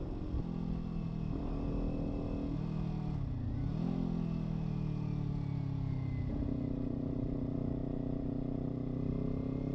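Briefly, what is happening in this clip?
Kawasaki Ninja sport bike engine pulling through the gears on the road.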